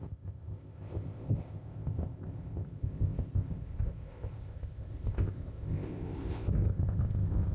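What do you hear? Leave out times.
Twin outboard engines of a 28-foot center-console boat running under way through rough seas, with wind buffeting the microphone and water rushing past the hull.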